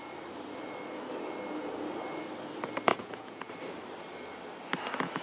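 Steady outdoor urban background noise, broken by a few sharp clicks and knocks: the loudest about three seconds in, and a quick cluster of them near the end.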